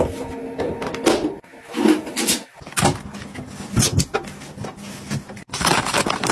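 Handling noises: a series of sharp plastic clicks and knocks from a hinged plastic lid and box, then a dense crinkling rustle near the end as a hand works inside a plastic pouch of laundry sheets.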